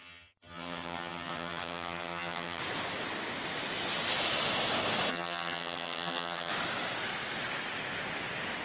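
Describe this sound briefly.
Small waves breaking and washing up a sandy beach.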